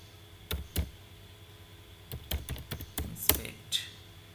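Keystrokes on a computer keyboard typing a terminal command: two sharp key clicks about a second in, then a quick run of taps a little past the middle.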